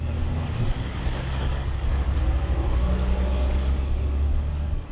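A motor vehicle's engine running close by, a steady low engine sound that drops away near the end.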